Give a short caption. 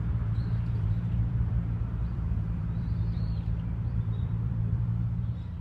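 A low steady engine hum of traffic.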